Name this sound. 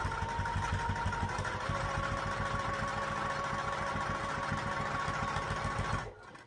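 sewing machine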